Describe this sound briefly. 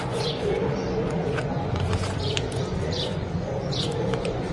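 Paper crinkling and rustling in short sharp clicks as hands fold and handle a small taped paper blind bag, with short high chirps repeating in the background.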